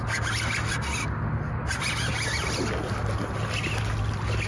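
A fishing reel being wound while a hooked bass is played in, with a hooked bass splashing at the surface near the end, over a steady rushing of wind and handling noise on the microphone.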